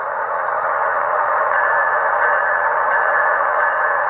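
Locomotive bell sound from an ESU LokSound decoder, played through the onboard speaker of an HO-scale Intermountain Tier 4 GEVO model. It rings steadily and clearly, without resonance, and its ringing tone stands out more from about one and a half seconds in.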